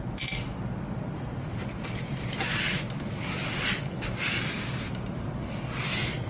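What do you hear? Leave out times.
Handling noise on a cutting mat: short rustles and scrapes with a few sharp clicks of small hard objects.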